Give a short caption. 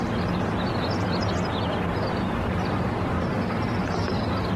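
Open-air ambience.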